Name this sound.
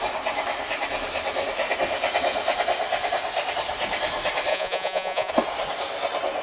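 model train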